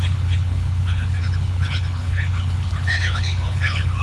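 Pitch-side ambience at a soccer match: faint, scattered voices calling out on the field over a steady low hum.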